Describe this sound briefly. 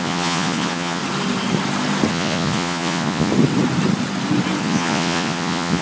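Motorboat engine running steadily under way, with water rushing past the hull and wind on the microphone.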